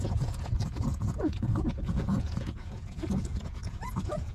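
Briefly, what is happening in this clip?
Newborn puppies whimpering and squealing in many short cries as they jostle to nurse from their mother, over steady soft clicking and rustling from suckling and shoving.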